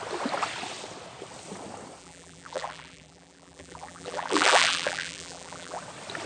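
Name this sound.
ocean waves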